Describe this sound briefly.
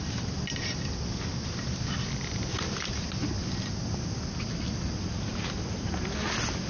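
Steady insect drone under scattered sharp clicks and rustles as aloe vera leaves are cut at the base with a knife.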